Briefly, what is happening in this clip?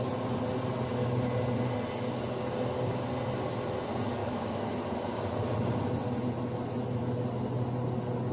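Heavy-equipment diesel engine running steadily, a low even drone with a constant hum, as the crane holds the conveyor section aloft.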